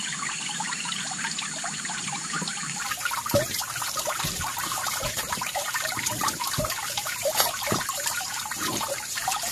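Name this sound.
water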